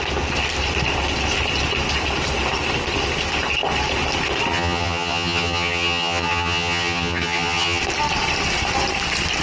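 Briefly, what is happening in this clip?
Chicken pieces frying in oil in a large metal pot over a wood-fired stove: a steady sizzle dotted with small crackles and pops.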